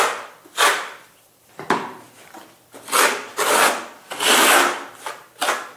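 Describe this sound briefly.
Steel notched trowel scraping across wet lime mortar (calcina T6), combing it into ridges.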